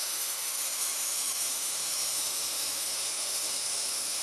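Angle grinder grinding the end of a metal piece clamped in a vise, shaping it into a hook, with a steady, high grinding noise.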